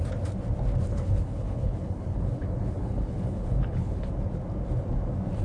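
Steady low rumble of road and tyre noise inside the cabin of a Tesla Model S Plaid electric car cruising at about 25 mph.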